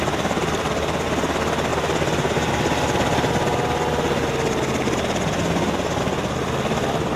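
Steady din of engines running on an aircraft carrier's flight deck, a continuous noise over a constant low hum.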